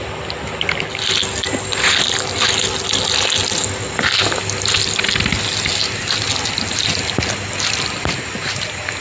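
Fish curry being ladled over rice and mixed in by hand: wet squelching and dripping with many small crackly clicks. Two sharp clicks about a second apart come later on.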